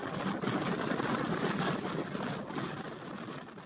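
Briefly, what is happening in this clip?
Running noise of a moving passenger train heard from an open coach doorway: steady wheel-on-rail rumble mixed with rushing wind.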